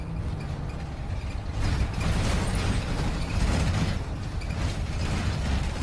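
Heard from inside the cabin, a 1996 Hino Blue Ribbon city bus (KC-HU2MPCA) runs with a loud, steady diesel engine rumble and body rattles; the engine swells louder twice, about one and a half and three and a half seconds in.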